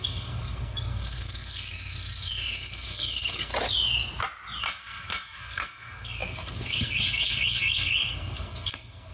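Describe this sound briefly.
Knife being cross-batoned through a stick on a stump.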